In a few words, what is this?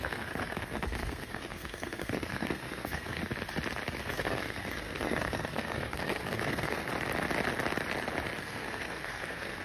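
water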